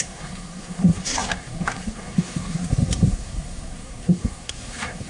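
A metal spirit level being handled against a wall: a few light knocks, the loudest about a second in and another near the end, with short scraping sounds, over low rumbling handling noise from the hand-held camera.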